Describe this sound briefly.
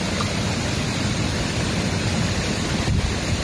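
Water spilling over a low concrete weir in a canal, a steady rushing.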